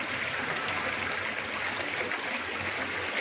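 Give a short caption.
River water running steadily, an even rushing sound that holds throughout.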